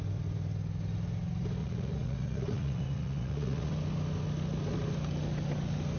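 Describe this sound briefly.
Off-road vehicle engine running on the trail under changing throttle, its pitch stepping up and down as it revs and eases off.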